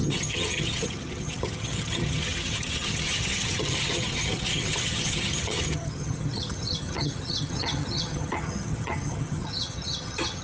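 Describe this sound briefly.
Knife chopping bell peppers on a wooden cutting board, with separate sharp taps at each stroke. Behind it an insect trills in rapid, even pulses, in two long spells.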